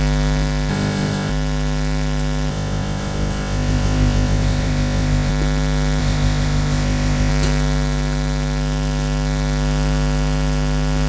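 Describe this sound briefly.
Steady electrical mains hum picked up by the recording, a constant buzz with many evenly spaced overtones.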